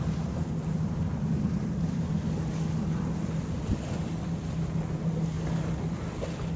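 Wind buffeting the microphone and water rushing along a sailboat's hull under sail, with a steady low hum underneath that fades near the end.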